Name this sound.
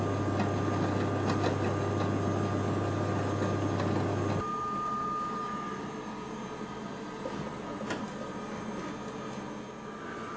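spindle sander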